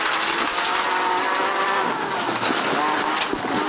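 Rally car engine running hard at high revs under acceleration, heard from inside the cabin. The note breaks off briefly about two and a half seconds in and then pulls again, as at a gear change, with a few sharp clicks near the end.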